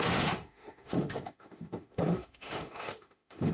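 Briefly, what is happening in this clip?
Clear plastic clamshell packaging being pried open at its stapled top: a string of irregular sharp plastic clicks and knocks with some rustling between them.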